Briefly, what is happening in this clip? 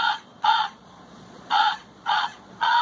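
LED skeleton vulture Halloween prop playing recorded bird caws: about eleven short harsh calls in clusters of two and three.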